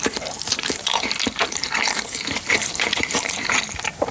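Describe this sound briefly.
Close-miked wet chewing of a mouthful of rice and fried Spam: sticky mouth clicks, squelches and smacks in a dense, irregular run, with no pause.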